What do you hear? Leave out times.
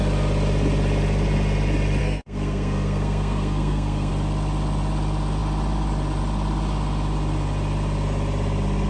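Kubota L2501 compact tractor's three-cylinder diesel engine running steadily.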